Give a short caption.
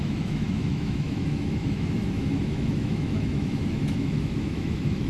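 Steady low rumble of a Boeing 777-300 airliner's jet engines and airframe, heard from inside the passenger cabin while the aircraft is on the ground.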